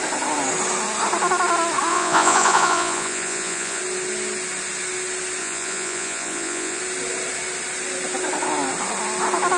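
Banded penguins braying: a bout of quick, repeated, rising-and-falling calls in the first three seconds and another starting near the end, over a steady hum.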